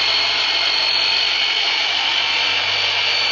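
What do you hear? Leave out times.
Handheld corded electric percussion massager switched on and running with a steady motor whir while pressed against a person's back and legs.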